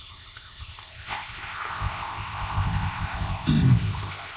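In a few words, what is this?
traffic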